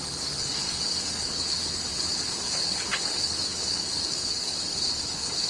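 Steady high-pitched chorus of insects, crickets by its sound, with a low steady hum underneath and one short high chirp about three seconds in.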